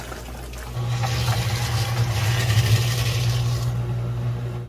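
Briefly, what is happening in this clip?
Tap water running hard over freshly dug wild chives and shepherd's purse in a steel bowl.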